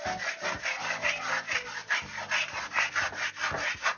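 A Stanley Surform rasp scraping and shaving a hard-packed mound of dry clay dirt in quick, repeated strokes.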